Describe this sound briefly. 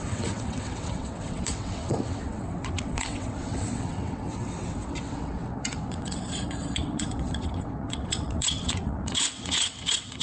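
Hex driver tightening the set screw on a furnace inducer fan wheel hub: scattered metal clicks.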